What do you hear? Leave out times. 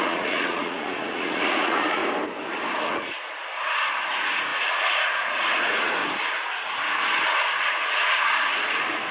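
Harrier jump jet hovering on its Rolls-Royce Pegasus vectored-thrust turbofan: a loud, continuous jet roar. The deep part of the roar briefly drops away several times as the jet turns.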